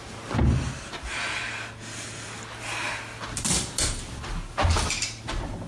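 A few scattered thumps and knocks, the sharpest a pair of quick clicks about three and a half seconds in.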